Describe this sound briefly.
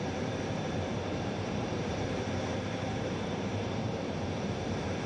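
Steady cockpit noise of an A-10 in flight: the drone of its twin TF34 turbofan engines and the rush of air over the canopy, with a faint high whine held steady on top.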